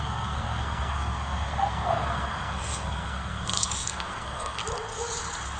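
Crunching and rustling footsteps in snow and dry leaves, clustered about four seconds in and again near the end, over a steady low rumble of wind on the microphone.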